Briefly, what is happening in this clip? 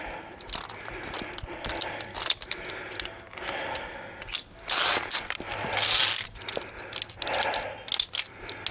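Footsteps scraping and crunching on rock and grit, with metallic clinks of via ferrata carabiners on their lanyard and on the steel safety cable.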